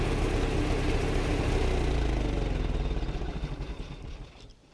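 Old loader tractor's engine running steadily, then winding down and dying away about four and a half seconds in.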